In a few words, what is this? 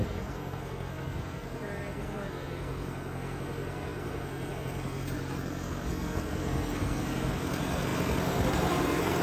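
tractor engine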